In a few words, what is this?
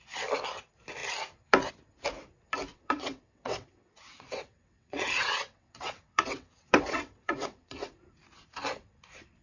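spatula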